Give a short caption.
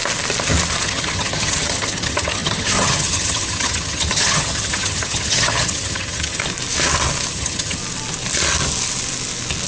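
Fried rice sizzling in a steel wok while a wooden spatula stirs and scrapes through it in regular strokes.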